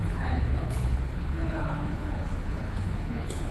Neili Station, Taoyuan - Station hall
Station hall, Broadcast station message, Sony PCM D50 + Soundman OKM II